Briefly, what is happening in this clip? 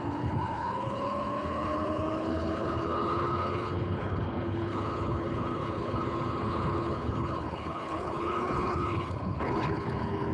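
Sur-Ron X electric dirt bike's motor and chain drive whining as it rides on a freshly replaced chain and sprockets.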